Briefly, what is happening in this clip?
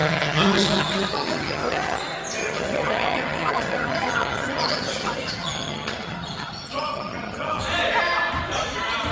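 A basketball being dribbled on a hardwood court.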